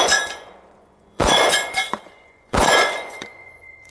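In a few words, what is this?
gunshot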